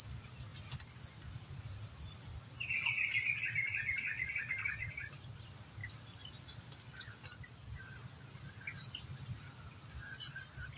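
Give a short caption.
Steady high-pitched buzzing of insects in swamp vegetation.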